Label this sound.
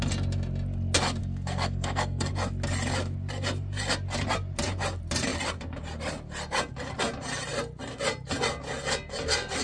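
spatula on griddle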